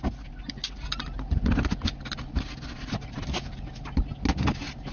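Box cutter slicing through a corrugated plastic sheet run along a wooden shoji frame: irregular scraping and crackling with many sharp clicks. The loudest clicks come in a quick cluster about four seconds in.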